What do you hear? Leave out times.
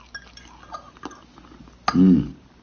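A man chewing food with wet mouth sounds and scattered sharp clicks.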